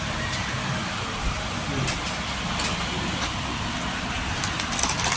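Steady background noise of a busy shop, with a few light clicks and rattles of plastic cosmetic packaging being handled, more of them near the end.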